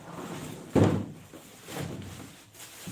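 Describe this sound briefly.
Plastic packing wrap crinkling and cardboard rustling and scraping as packaging is handled and a small box is lifted out of a larger cardboard box.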